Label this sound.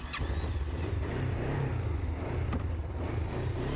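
motorcycle engine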